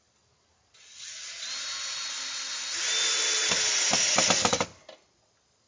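DeWalt cordless drill running at the electrical box, starting about a second in and getting louder about two seconds later, with a rapid run of clicks near the end before it stops.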